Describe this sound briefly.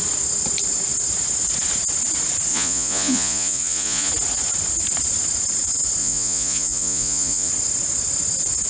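Insects trilling in one steady, high, continuous chorus, with a few faint clicks here and there.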